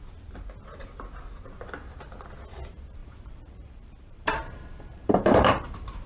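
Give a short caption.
Metal engine parts and tools being handled and set down.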